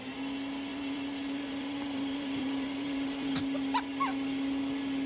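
A household appliance's electric motor switched on. It spins up in about half a second, then runs steadily: a constant hum over a rushing noise.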